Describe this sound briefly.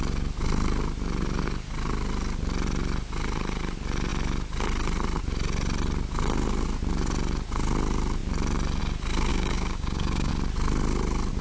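Domestic cat purring close up, a continuous deep rumble that swells and eases with each breath in and out.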